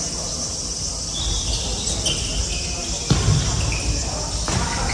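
Futsal being played on a wooden gym floor: short squeaks of players' shoes, then a sharp kick of the ball a little past three seconds in and a lighter touch near the end. A steady high-pitched drone runs underneath.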